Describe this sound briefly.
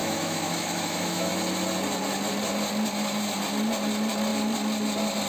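Electric mixer grinder running, grinding soaked red lentils (masoor dal) into a paste.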